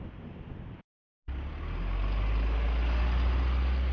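Road traffic: vehicle engines and tyre noise on a wet road. About a second in, the sound cuts out briefly, then comes back as a louder, steady low engine rumble with road noise.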